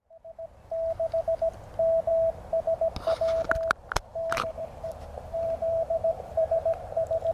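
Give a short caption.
Morse code on a ham radio transceiver: a steady mid-pitched tone keyed on and off in dots and dashes, over faint radio hiss.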